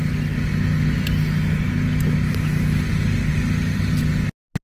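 A vehicle's engine idling steadily, heard from inside the cab as a low, even hum with a few faint ticks. About four and a half seconds in the audio cuts out abruptly to dead silence, a dropout in the recording.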